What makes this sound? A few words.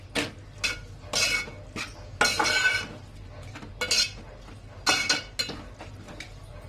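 pot and utensil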